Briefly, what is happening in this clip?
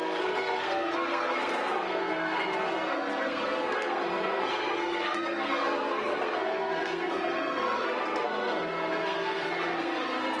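A ring of ten church bells rung full circle in rounds, English change-ringing style: the bells strike one after another down the scale from treble to tenor, the descending run repeating steadily without a break, heard from the ringing chamber below the bells.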